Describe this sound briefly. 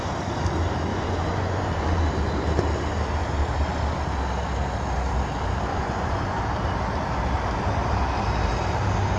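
HO-scale model steam locomotive running along the track, a steady low motor hum and rumble of its wheels on the rails.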